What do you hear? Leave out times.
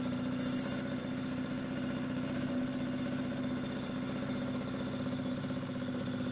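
Villiers two-stroke single-cylinder engine of an Excelsior motorcycle running steadily at idle.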